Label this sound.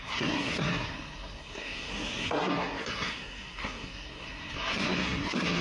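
remote control car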